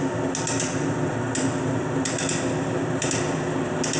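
Horizontal metal-cutting band saw running with a steady hum, with sharp metallic ticks in clusters of two or three about once a second.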